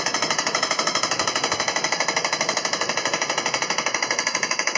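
Electric air compressor running, its pump making a rapid, even pulse with no let-up while it pumps up the tank.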